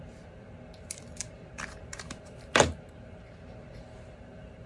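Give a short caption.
A few light clicks of paper and card handling.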